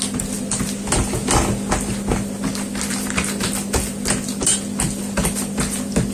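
Hands pressing and patting buttered sheets of dough flat on a tabletop: soft, irregular taps and sticky slaps, with a couple of louder ones about one and four seconds in.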